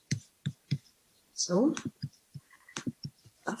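A handful of short, sharp clicks, irregularly spaced, around a hesitant spoken "So… um".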